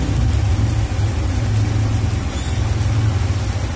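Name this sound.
rain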